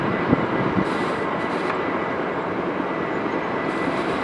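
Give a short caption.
Walking dragline excavator at work: a steady mechanical drone from its winches and drive machinery.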